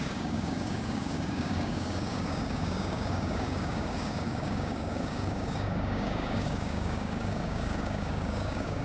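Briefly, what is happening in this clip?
Air-ambulance helicopter running on the ground.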